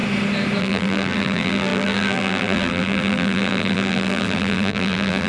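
Combine harvester running steadily while harvesting, a constant engine hum under the rushing noise of its machinery.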